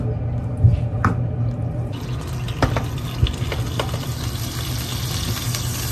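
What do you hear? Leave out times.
Raw beef skirt steak handled on a wooden cutting board, with a few sharp knocks over a steady hum.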